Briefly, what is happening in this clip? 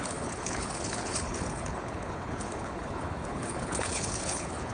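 Light clicks and metallic jingling of fishing tackle being handled, scattered over a steady background hiss.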